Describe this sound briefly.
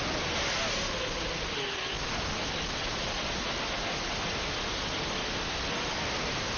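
Loud, steady hiss of static from an analog FPV video link's audio channel, with a thin high whistle held steady over it and faint wavering tones beneath.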